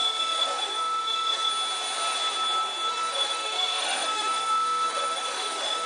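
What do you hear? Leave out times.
Cordless stick vacuum cleaner running on carpet: a steady rush of air under a high motor whine.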